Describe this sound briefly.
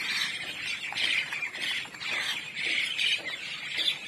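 A large flock of mynas chattering and squawking, with many calls overlapping without a break.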